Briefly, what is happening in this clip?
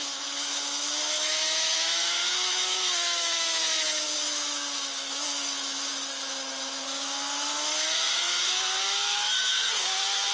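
Honda CBR600RR inline-four engine at high revs on track.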